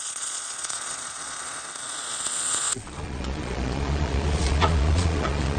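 MIG welding: a steady hiss for about three seconds, then a louder low buzzing crackle from the arc, with scattered sharp ticks, as short tack welds are laid on the mounting nuts.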